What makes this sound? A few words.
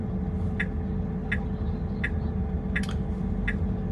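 turn signal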